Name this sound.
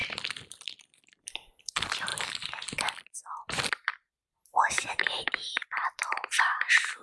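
plastic film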